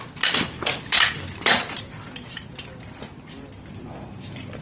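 Steel longswords clashing in a quick exchange of blows: about six sharp metal strikes in under two seconds, the last one ringing briefly.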